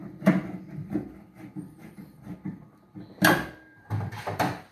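Screwdriver work on a microwave oven's sheet-metal chassis while the magnetron is being screwed in place: a run of small clicks and scrapes, with sharper metallic knocks about three seconds in and again near the end.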